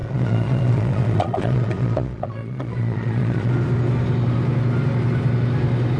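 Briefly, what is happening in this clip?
A steady low motor hum runs throughout. A few short knocks and scrapes sound as a carpet cleaning machine's metal debris tray is emptied of carpet fibre and pet hair.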